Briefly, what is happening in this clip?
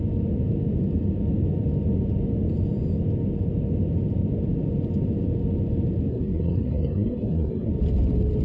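Airbus A320-200 cabin noise on final approach: a steady engine and airflow rumble with a faint steady whine.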